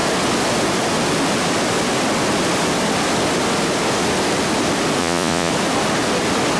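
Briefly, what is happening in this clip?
The Iguazu Falls heard close up: a huge volume of water plunging and crashing into the pool below, making a loud, steady, even rush that does not let up.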